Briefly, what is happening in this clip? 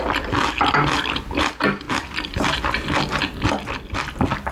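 Close-miked mukbang eating sounds: slurping spicy broth off a spoon, wet chewing of soft braised cutlassfish and rice, and small clicks of spoon and chopsticks.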